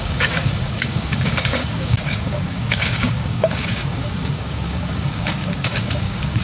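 A small charcoal-and-wood cooking fire under fish grilling on a stick rack, with scattered sharp crackles and clicks from the fire and the sticks being handled, over a steady high hiss and a low wind rumble.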